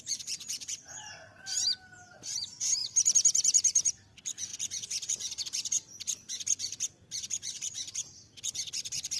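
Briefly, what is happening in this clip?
Male olive-backed sunbird singing: long, fast, high-pitched trilling phrases, repeated in several bursts with short breaks between them.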